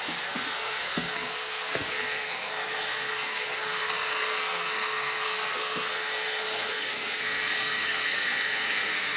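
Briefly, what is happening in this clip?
Hot-air round brush (blow-dryer brush) running steadily, its motor hum under a strong rush of air as it is drawn through the hair.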